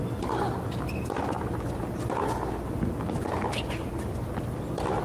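Tennis rally on a hard court: five sharp pops of rackets striking the ball, about a second apart, with fainter ticks between them, over a faint low hum.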